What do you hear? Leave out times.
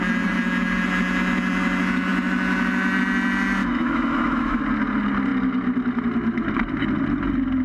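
Onboard sound of a small racing vehicle's engine held at steady high revs.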